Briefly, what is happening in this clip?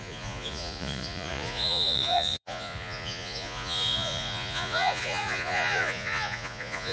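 Basketball bouncing on a hardwood gym floor during play, with voices of players and spectators ringing through a large gym. Short high squeaks come now and then.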